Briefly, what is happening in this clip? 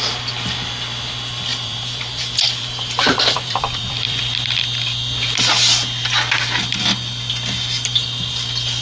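Frogs and toads lunging at feeder crickets in a terrarium.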